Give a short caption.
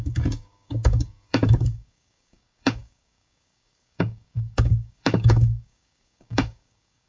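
Typing on a computer keyboard: quick runs of keystrokes with short pauses between them, each key a sharp click with a dull thud beneath.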